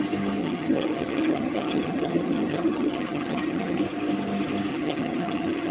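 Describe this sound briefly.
Aquarium filter running: a steady rush of moving water over a steady low hum.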